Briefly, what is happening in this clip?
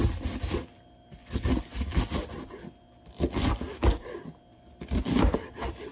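Knife slicing through a firm head of green cabbage on a plastic cutting board: a run of irregular crunching cuts, each ending in a knock of the blade on the board.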